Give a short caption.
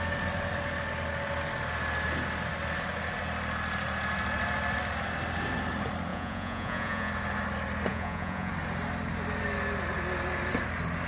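Diesel farm tractor engine running steadily under load, pulling a trailer heaped with earth.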